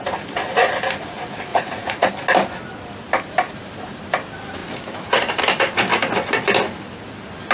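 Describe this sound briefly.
Long hand screwdriver turning out the screws that hold the metal modules in a vintage Sperry autopilot rack: irregular clicks and scrapes of the tool in the screw heads and against the metal, some coming in quick clusters.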